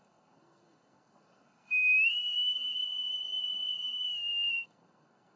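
A person whistling one long, high, steady note. It starts about two seconds in, slides up a little, holds for about three seconds, then stops abruptly.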